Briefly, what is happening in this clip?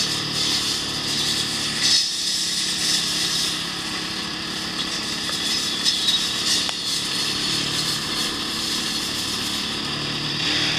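Small Honda 5 hp gas engine of an ATV-mounted limb trimmer running steadily at cutting speed, spinning a stack of belt-driven 13-inch saw blades. Several brief louder bursts come as the blades cut into limbs and brush.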